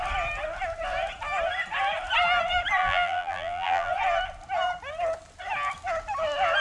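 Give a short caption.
A pack of beagles baying together in full cry on a rabbit's trail, many voices overlapping.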